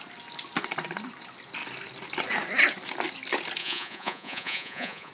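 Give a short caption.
Westie puppy playing with a flower pot: irregular scraping and rustling with sharp knocks.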